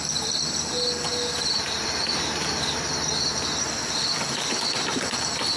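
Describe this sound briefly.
Insects chirping steadily in a fast, even pulse.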